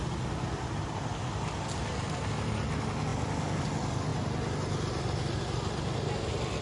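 Steady street traffic noise from cars and motorbikes passing.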